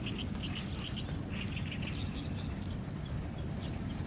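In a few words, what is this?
insects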